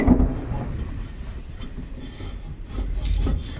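A belt pulley under a Ferris IS1000 zero-turn mower spun by hand with the belt off. It starts with a knock, then gives a steady low rumble with a faint rub as its bearing turns, and a few light ticks near the end. This is a check on the bearing's wear, and from the noise it is hard to tell whether the bearing is bad.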